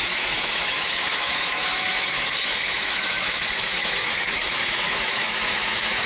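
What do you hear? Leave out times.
Band sawmill running steadily, its band blade cutting lengthwise through a teak log.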